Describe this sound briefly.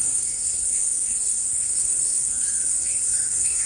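Forest ambience: a steady high-pitched insect drone with birds chirping now and then.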